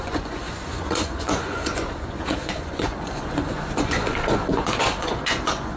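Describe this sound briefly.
Irregular clicks, taps and light knocks of hands fitting the side panel and cable connectors onto a JVC GY-HD201E camcorder body, with a few louder snaps among them.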